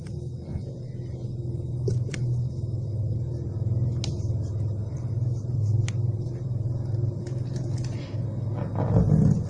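A steady low rumble, with a few faint clicks and a brief louder swell near the end.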